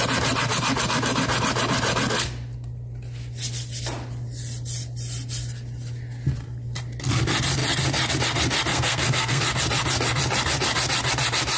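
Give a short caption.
80-grit sandpaper on a hand Durablock sanding block rubbed back and forth over an aluminum trim molding, block-sanding it to find the high and low spots.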